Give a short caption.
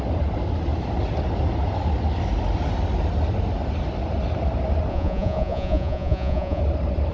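São Paulo Metro train running in along the elevated track.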